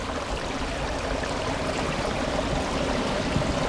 studenice, slovenia - at the concreet barrier, water through long haired moss